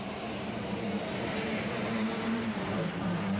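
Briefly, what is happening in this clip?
Trabant P60 rally car's two-stroke twin-cylinder engine revving hard, its pitch climbing and dropping again and again through gear changes as the car drives past on a special stage, in several passes cut one after another.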